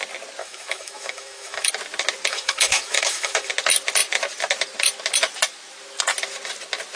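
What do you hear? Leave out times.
Bangles jangling and clinking, with taps against a glass mixing bowl, as bare hands knead crumbly maida dough into a tight dough.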